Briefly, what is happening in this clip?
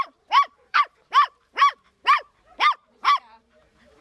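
A puppy barking.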